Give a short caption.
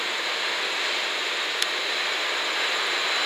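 JR West 117-series electric train, six cars, rolling slowly into a station.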